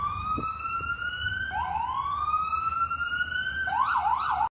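Emergency vehicle siren sounding a rising wail that repeats about every two seconds, switching near the end to a fast yelp, then cutting off suddenly. A low rumble runs underneath.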